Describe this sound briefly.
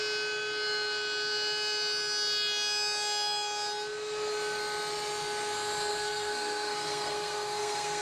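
Table-mounted router spinning a bullnose bit with a steady high whine.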